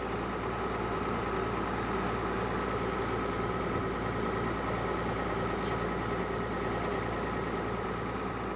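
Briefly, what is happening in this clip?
Farm tractor engine idling steadily, a low even hum broken by a few brief drops to silence.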